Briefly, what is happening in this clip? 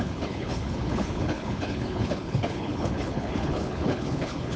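Freight train of tank cars and open gondola wagons rolling past close by at steady speed: a loud, continuous rumble of steel wheels on the rails with frequent knocks.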